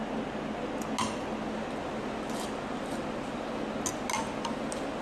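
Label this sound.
cutlery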